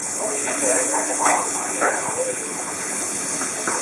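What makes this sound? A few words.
frying food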